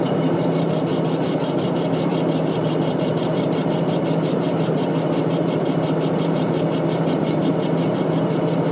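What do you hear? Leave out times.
Metal lathe running.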